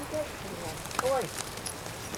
Saint John's Castlerigg and Wythburn, Cumbria, UK - Herdwicks galloping
This is the sound of Pam Hall's Herdwick flock galloping through an open gate. The Herdwick is a hardy breed of sheep with sturdy legs and a strong, characterful fleece. Herdwicks are great jumpers and are difficult to secure within a field; they are the very colour of the stones and rocks and becks and grey skies that comprise the Cumbrian landscape. Herdwicks also have an incredible feeling for their home. Raised often on common lands, they are described by farmers as being "hefted" to their hill. What this means is that they never forget the place where they grew up as a lamb, and as an adult sheep, they have a powerful instinct to return there. In interviewing Cumbrian farmers, I heard many stories of Herdwick sheep that died in the process of trying to return home. There is something very strong and determined about this breed of Lakeland sheep, and I fancy you can hear it in the thundering sound of their hooves as they move in a herd through an open gate, together.